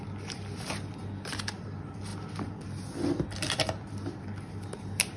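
Ring-binder pages in plastic sleeves and a laminated card being turned and handled: light paper-and-plastic rustling with a few soft clicks.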